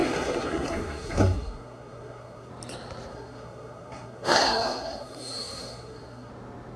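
Breath sounds close to a phone's microphone: a long noisy exhale fading over the first second, a soft thump about one and a half seconds in, and a short sharp breath at about four and a half seconds.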